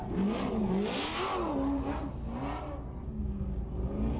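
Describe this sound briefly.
Drift car engine revving up and down over and over.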